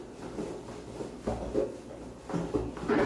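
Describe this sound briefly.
A wet cat being rubbed with a towel in a plastic basin: irregular rubbing and knocking, with the basin clunking on a tiled floor and echoing in a small tiled room.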